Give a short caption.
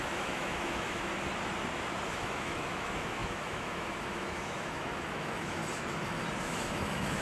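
NJ Transit passenger coaches rolling slowly past a station platform: a steady rumble of wheels on rail.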